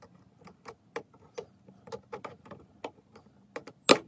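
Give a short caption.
Cardboard and plastic model-horse packaging being handled, a run of light clicks and rustles as the box is opened.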